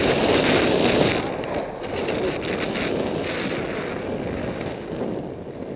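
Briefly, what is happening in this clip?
Skis sliding and scraping over snow, with wind buffeting the microphone.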